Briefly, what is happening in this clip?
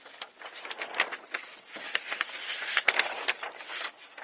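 Paper rustling and crackling in irregular bursts as a folded instruction leaflet is handled and opened out, with a couple of light knocks.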